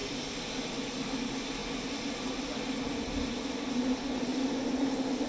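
Cabin noise inside a Fukuoka City Subway 2000N series train running between stations: a steady rumble with a constant low hum, growing slightly louder about three and a half seconds in.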